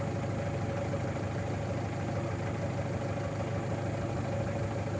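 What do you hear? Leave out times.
A vehicle engine idling steadily, an even hum with no revving or breaks.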